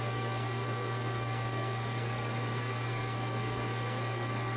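Steady hum of a powered-up Mazak CNC lathe standing idle with its spindle stopped: a strong low hum with a few faint steady whining tones over an even hiss.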